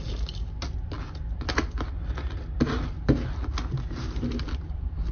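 Gold-tone metal chain necklace being handled: a scatter of small separate clicks and light rattles as the links and clasp move.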